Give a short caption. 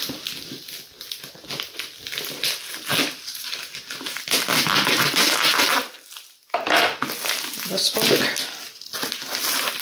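A tightly wrapped parcel being cut open with a knife: its plastic and paper wrapping crinkles and tears in irregular bursts, stopping and starting as it is worked free.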